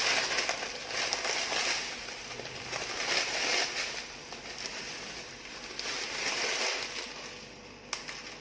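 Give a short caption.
Plastic packet crinkling and rustling as crushed fine vermicelli is shaken and pulled out of it onto a tray, with the dry broken strands rustling as they fall.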